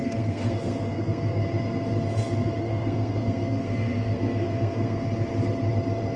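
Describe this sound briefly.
Steady machine hum of a running ductable air-conditioning unit, a constant drone with several fixed tones over a rushing noise.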